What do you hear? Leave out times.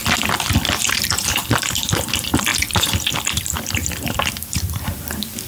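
Close-miked wet chewing and lip-smacking of soft seafood, a dense run of small moist clicks and squelches with louder bites now and then.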